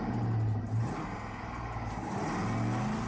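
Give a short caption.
A 5.3-litre LS V8 running, revved up several times with the revs rising and falling back to idle.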